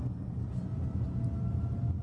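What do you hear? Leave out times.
Boeing 787-9's Rolls-Royce Trent 1000 turbofans heard from inside the cabin during taxi.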